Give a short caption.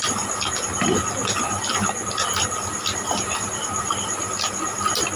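People eating rice and curry with their hands: scattered, irregular soft clicks and smacks from mouths chewing and fingers working food on the plates.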